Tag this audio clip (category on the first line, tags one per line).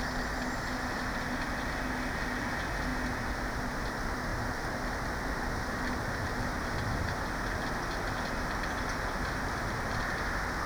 Soundscapes > Nature
data-to-sound
field-recording
phenological-recording
modified-soundscape
natural-soundscape
raspberry-pi
weather-data
alice-holt-forest
sound-installation
Dendrophone
nature
artistic-intervention
soundscape